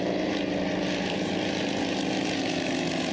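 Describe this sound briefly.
Alvis Leonides radial piston engines of a Percival Pembroke and a Piston Provost flying past low together.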